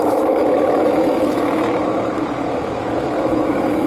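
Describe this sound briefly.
MD 520N NOTAR helicopter flying past overhead.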